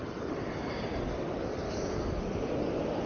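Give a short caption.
Steady rush of surf and wind, growing gradually louder.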